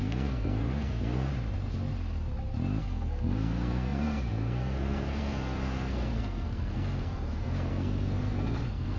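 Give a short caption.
Motorcycle engine, a BMW R1200GS flat-twin, riding a rough dirt trail, its pitch rising and falling with the throttle, with scattered knocks from the track.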